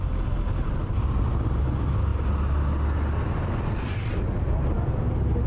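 Wind buffeting the microphone of a moving motorcycle, a heavy low rumble with road noise underneath. A brief hiss comes about three and a half seconds in.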